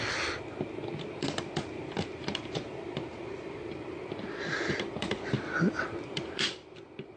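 Scattered sharp clicks and rustling as a sump pump's power cord and plug are handled and plugged into an outlet.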